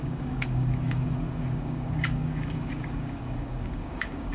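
A few small, sharp clicks as the trigger bar and its pivot are fitted into the Grendel P12's polymer frame and lined up, over a steady low hum.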